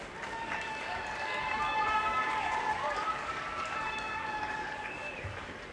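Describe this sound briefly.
Arena audience applauding and cheering.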